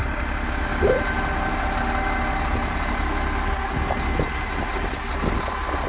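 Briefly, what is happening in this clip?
Diesel engines of DISD SD300N wheel loaders running.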